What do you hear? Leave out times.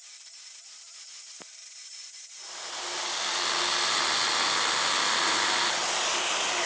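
ES Industry DC1006 dry core drill running at high speed, its 65 mm diamond dry core bit grinding into a concrete curb stone.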